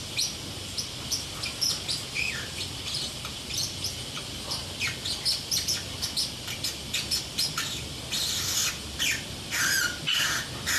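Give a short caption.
Pacific parrotlet chattering quietly to itself.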